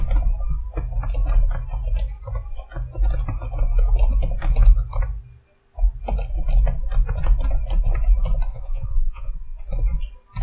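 Computer keyboard typing in quick runs of keystrokes, with a brief pause about five and a half seconds in and a low rumble under the clicks.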